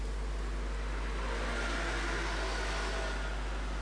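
Steady background noise with a constant low hum, and a faint swell of hiss that rises and fades in the middle.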